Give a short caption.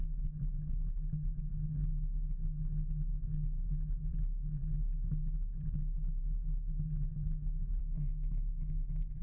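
Steady low rumble of wind buffeting and road vibration on a camera mounted to a mountain bike's handlebars as it rolls over a rough lane.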